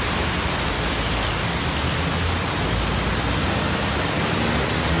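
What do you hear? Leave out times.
Flooded-street ambience: a steady hiss of rain and water.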